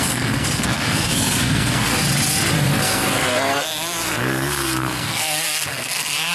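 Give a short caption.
Motocross bikes racing on a dirt track, their engines revving up and down as the riders work the throttle over the jumps and corners, the pitch rising and falling again and again.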